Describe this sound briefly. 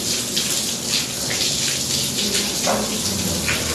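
Water running from a garden hose onto a wet concrete floor: a steady hiss with a few brief splashes.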